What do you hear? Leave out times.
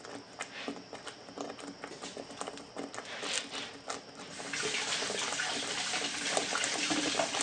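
Thick tomato sauce simmering in a cast-iron skillet, popping and spattering in irregular small pops.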